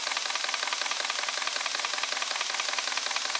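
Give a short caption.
Twin-cylinder EIWI model steam engine running steadily, a rapid even beat of its cylinders and motion work over a hiss.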